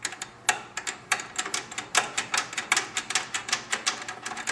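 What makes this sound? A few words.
clicking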